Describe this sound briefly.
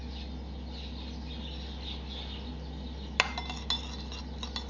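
Food-prep handling sounds: light clinks and taps of mussel shells and crockery on a wooden cutting board.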